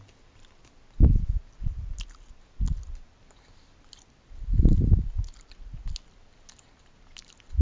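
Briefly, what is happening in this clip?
A person chewing a mouthful of sub sandwich close to the microphone, mouth closed: low, muffled chomps in short bursts with pauses between.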